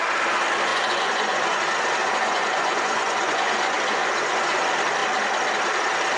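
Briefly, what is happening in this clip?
FYD-32 milling machine running, its face mill cutting a C45 steel bar.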